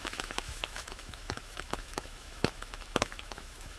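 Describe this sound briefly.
Rain falling on an umbrella.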